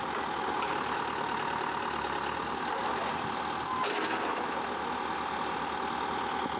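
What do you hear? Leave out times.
Terex TLB840 backhoe loader's diesel engine running steadily while the backhoe arm is worked, with a few short knocks along the way.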